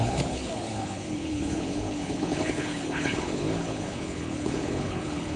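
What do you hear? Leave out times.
Street ambience: motor vehicles, motorcycles among them, running and passing, with people talking in the background.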